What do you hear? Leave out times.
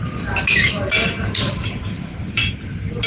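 Spoons clinking and scraping on plates as several people eat, a scatter of light, irregular clinks over a low steady background hum.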